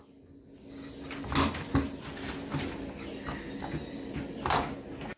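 Rice-flour dough being mixed and pressed by hand in an aluminium pan, with three sharp knocks of the pan over a faint steady hum. The sound cuts off suddenly near the end.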